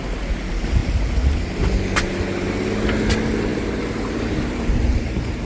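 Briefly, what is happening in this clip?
Outdoor walking ambience: wind rumbling on the microphone, with irregular footsteps on a footbridge deck and a few sharp clicks.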